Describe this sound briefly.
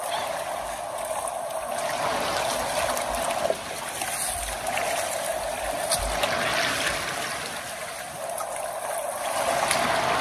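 Steady rushing of the Kenai River's current flowing past.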